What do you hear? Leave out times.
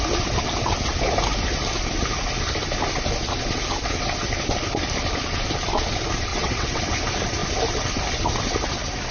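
Hands squishing a wet spice marinade in a steel plate and rubbing it over raw quail, with scattered light clicks and taps, over a steady background rush.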